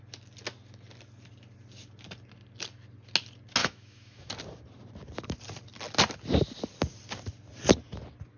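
Rustling, clicking and knocking of handling close to the microphone, sparse at first, then denser and louder from about three and a half seconds in, with a few sharp knocks as the recording device is picked up.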